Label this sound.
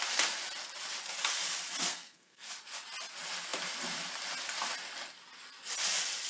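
plastic bag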